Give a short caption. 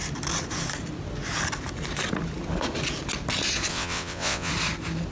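Folded paper rustling and crackling faintly as it is handled and pressed, an irregular string of short soft crackles and scrapes.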